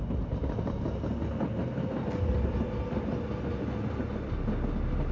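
Gyeongui-Jungang Line electric commuter train running along the tracks: a steady rail rumble and wheel clatter, with a faint whine in the middle and a brief rushing swell near the end.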